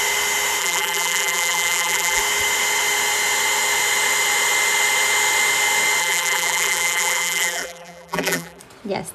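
Crelando heat gun running steadily, a blowing hiss with a high whine, melting embossing powder into a raised plastic-like layer. About seven seconds in it is switched off and winds down with a falling pitch, followed by a few light clicks of handling.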